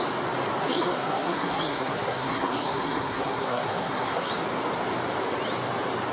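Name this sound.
bird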